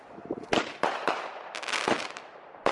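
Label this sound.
firework cake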